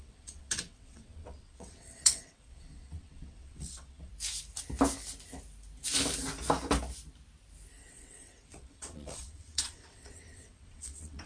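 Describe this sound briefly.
Irregular clicks and light metal knocks from a motorcycle front brake master cylinder and its alloy brake lever as they are handled and fitted together, with a spanner working at the lever pivot.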